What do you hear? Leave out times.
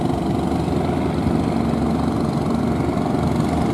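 Engines of wooden fishing boats running steadily as the boats motor past, a continuous low hum.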